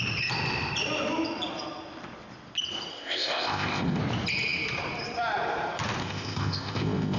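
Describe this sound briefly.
Basketball game on a hardwood gym floor: the ball bouncing and dribbling, short high squeaks of sneakers, and players' voices calling out, all echoing in the large hall.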